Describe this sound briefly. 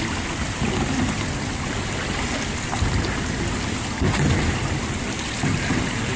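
Water splashing and trickling as a capsized sea kayak is lifted upside down and emptied during a rescue drill in an indoor pool.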